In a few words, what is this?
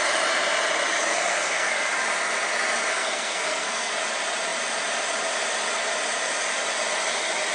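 camping stove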